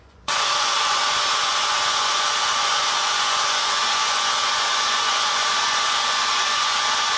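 Handheld router running at a steady pitch with a high whine, starting abruptly about half a second in, its bit skimming the floor of a shallow recess in the wooden workbench top through a template to flatten it.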